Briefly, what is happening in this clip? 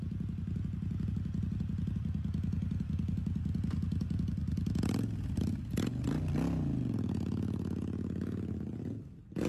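Custom Harley-Davidson V-Rod's liquid-cooled V-twin running loud, revved up and down several times, with a number of sharp cracks between the revs.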